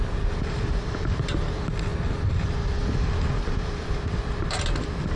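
Wind buffeting the microphone high on an aerial ladder, a steady low rumble with a faint steady hum underneath. A few sharp clicks break through, twice early and once near the end.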